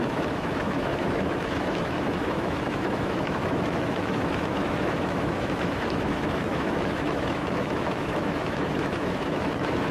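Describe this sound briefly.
Steady rain falling on a surface, an even hiss with no breaks or changes.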